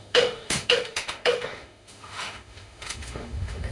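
Hand hammer striking a hot steel knife blade on a small anvil, each blow a sharp metallic clang with a short ring. About five quick blows in the first second and a half, then a pause and a few lighter strikes near the end.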